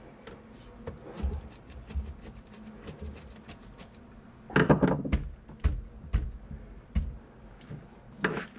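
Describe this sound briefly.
Irregular knocks, clunks and rattles of hands at work with tools and drain parts.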